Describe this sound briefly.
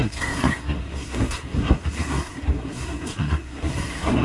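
Bosch front-loading washing machine in the wash cycle: the drum turns and wet, sudsy laundry tumbles and sloshes with irregular thuds and swishes over a low rumble.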